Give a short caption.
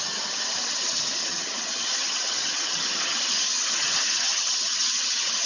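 Twin model turbine jet engines of a 1/16-scale Airbus A330-300 RC airliner at takeoff power.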